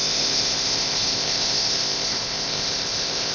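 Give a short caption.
Granite-cutting saw running loud and steady.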